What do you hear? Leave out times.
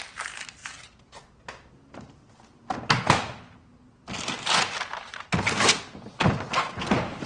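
Papers and clippings ripped off a wall.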